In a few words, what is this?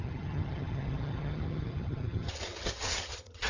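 plastic bag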